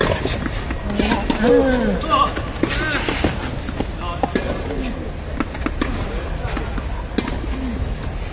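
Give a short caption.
Tennis ambience at an outdoor clay-court club: scattered single knocks of tennis balls being struck or bouncing, with faint distant voices between them.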